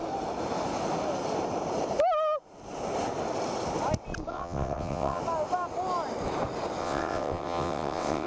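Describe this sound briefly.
Rushing whitewater around a raft, a steady loud roar of river water, under short shouts and whoops from the paddlers.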